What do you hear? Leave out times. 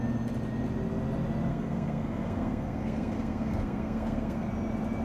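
Alexander Dennis Enviro400 Hybrid bus pulling away and accelerating, heard from inside.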